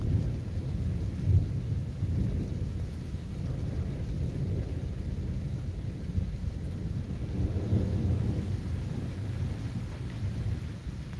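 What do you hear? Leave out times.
Thunder.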